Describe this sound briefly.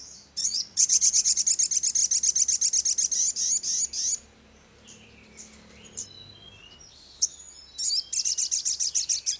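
Male olive-backed sunbird (sogon) singing.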